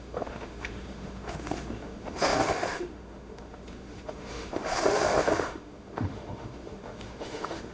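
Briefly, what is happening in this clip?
Close-up chewing and slurping of black bean sauce noodles by two people eating.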